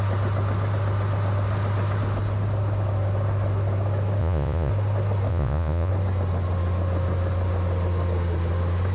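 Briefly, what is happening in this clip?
Crawler dozer's diesel engine running with a steady low drone as the machine pushes snow.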